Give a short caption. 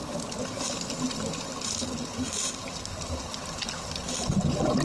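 Scuba diver's regulator exhaust bubbles, a diver breathing out underwater.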